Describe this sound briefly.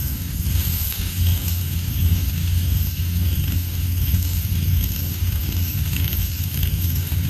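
Beef steak sizzling on a small griddle pan over a wood-burning mini stove, with light crackles from the fire, over a steady low rumble.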